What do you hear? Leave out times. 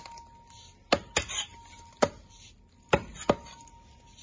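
Steel pick and hammer striking a sandstone block.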